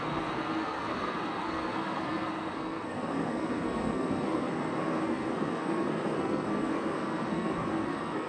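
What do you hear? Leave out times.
Boeing 747-400's four General Electric CF6-80C2 turbofans at taxi power as the jet rolls past close by: a steady, loud jet rumble with a whine.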